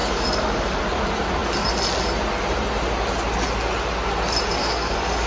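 A feathered toy mouse batted about by a kitten, giving a few faint, brief bell-like tinkles, about three times, over a steady low hum.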